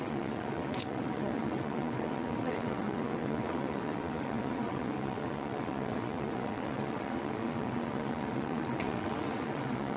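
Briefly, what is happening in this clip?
Steady hum of a Hurtigruten coastal ship's machinery while under way, several even tones held throughout, with a few faint clicks.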